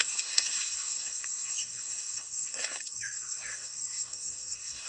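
Insects buzzing in a steady, high-pitched chorus, with scattered rustles and crackles of footsteps through grass and bamboo leaves.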